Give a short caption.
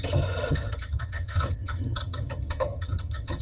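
Quick plastic clicks, taps and scrapes from hands handling and working apart a pair of Bluetooth headphones at the headband hinge and earcup.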